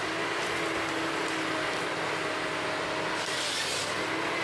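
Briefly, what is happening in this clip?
John Deere tracked forestry harvester running steadily, its engine and hydraulics giving a hum with a tone that steps up and down as the boom and head work.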